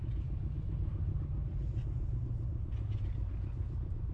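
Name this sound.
car engine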